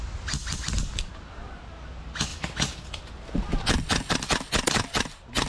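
Tokyo Marui MK18 gas-blowback airsoft rifle firing strings of sharp shots: a few about half a second in, a few more near two and a half seconds, then the loudest, fastest run of about ten shots between about three and a half and five seconds, and two or three last shots near the end.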